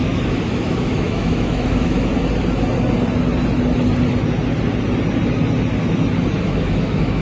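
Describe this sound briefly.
Caterpillar 312D excavator's diesel engine running steadily while the machine is worked.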